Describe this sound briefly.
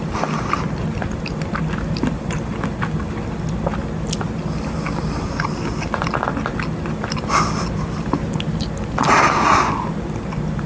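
A person quietly chewing a mouthful of curry with cauliflower.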